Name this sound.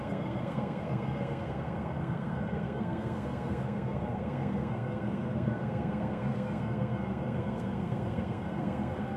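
tap water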